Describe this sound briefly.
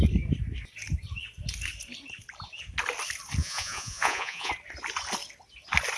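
Shallow muddy water splashing and sloshing in irregular bursts as a person wades in among water hyacinth.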